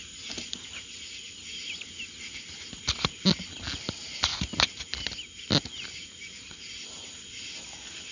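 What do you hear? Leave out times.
Young chickens peeping in chorus, many short high chirps overlapping.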